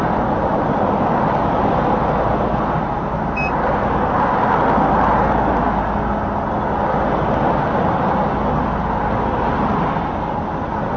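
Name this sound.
car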